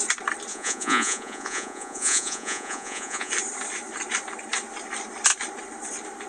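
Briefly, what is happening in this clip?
Someone eating from a takeout bowl: a fork clicking and scraping in the food container, with small crackling eating noises, over a steady low hum.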